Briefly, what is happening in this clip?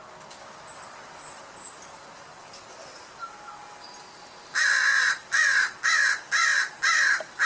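A bird calling outdoors.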